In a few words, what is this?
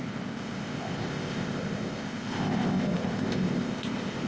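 computer clicks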